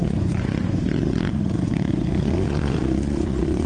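Off-road dirt bike engine running steadily as the bike rides along a dirt trail, heard from on the bike itself. The engine note shifts about two and a half seconds in.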